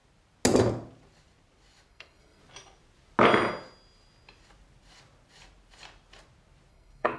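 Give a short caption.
A hand spanner and metal parts knocking at a pit bike's rear axle.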